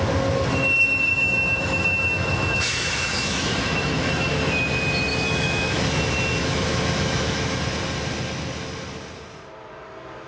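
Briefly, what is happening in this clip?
Bilevel passenger train passing close on the near track, its running noise overlaid by long, steady, high-pitched wheel squeal.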